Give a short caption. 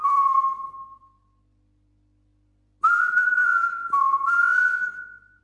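A person whistling a tune in four phrases with short pauses between them; the notes step up and down within a narrow range.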